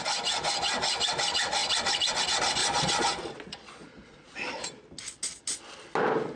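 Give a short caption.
Hacksaw cutting through a threaded bolt in quick, even strokes.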